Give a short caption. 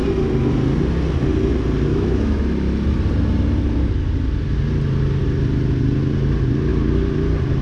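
Yamaha Ténéré 700 parallel-twin engine pulling hard up a steep dirt hill climb, its pitch rising and falling as the rider works the throttle.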